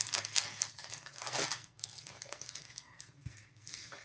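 Plastic packaging crinkling as it is handled and pulled open: dense crinkling for about the first two seconds, then lighter, scattered rustling.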